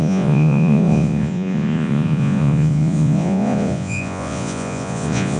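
Rallycross car engine running hard on the dirt section, its pitch rising and falling with the throttle and gear changes. Near three and a half seconds in it climbs steeply, then drops and runs quieter for a moment before picking up again.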